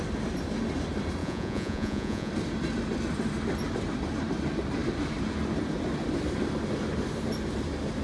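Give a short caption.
Norfolk Southern freight train cars rolling steadily past, wheels clicking over the rail joints.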